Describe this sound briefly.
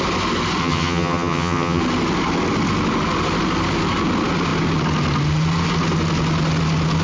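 Bredenstein wood chipper running under load as a crane grab feeds tree branches into it: a loud, steady engine and chipper din whose pitch dips and recovers a few times as wood is taken in.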